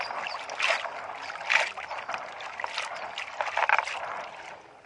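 Beans being washed by hand in a plastic basin of water: hands rubbing and stirring them, with the water sloshing and swishing in about four louder strokes roughly a second apart.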